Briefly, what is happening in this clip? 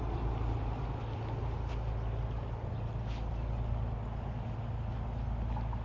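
Motorboat engine running out on the water: a steady, low drone.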